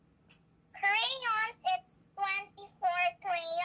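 A child singing in a high voice, short sung notes starting about a second in.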